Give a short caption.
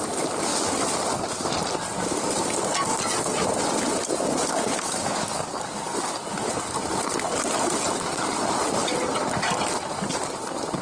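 Brush and tall grass swishing and scraping against a loaded pack wheel game cart's panniers and frame as it is pushed through the vegetation, with irregular clicks and knocks from the cart and footsteps.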